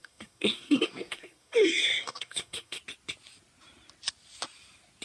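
A baby's short squeals and coos, the second falling in pitch, over a run of sharp clicks.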